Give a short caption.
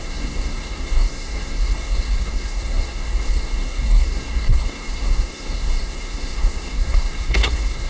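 Steady hiss and low, pulsing wind rumble on a body-worn action camera's microphone during walking, with irregular soft thumps.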